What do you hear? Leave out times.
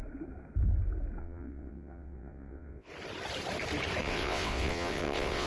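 Dragon boat paddles splashing in the water as the crew strokes.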